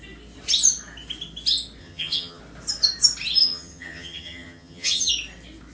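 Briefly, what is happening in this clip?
Caged goldfinches and Raza Española canaries singing and calling together.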